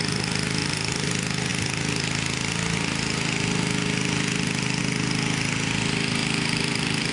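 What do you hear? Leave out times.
1962 Snow Bird S-262 snowblower's engine running steadily while the machine throws snow.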